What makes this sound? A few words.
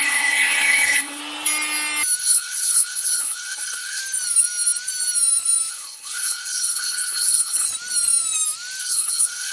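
angle grinder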